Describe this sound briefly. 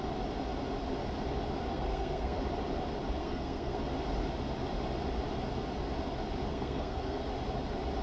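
Steady rush of air over the canopy of a Grob 103 glider's cockpit in flight, a continuous even noise with most of its weight low down.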